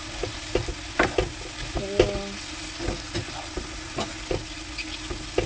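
A wooden spatula stirs and scrapes through sliced turkey and vegetables in a nonstick frying pan, knocking against the pan in irregular clicks over a steady sizzle of frying.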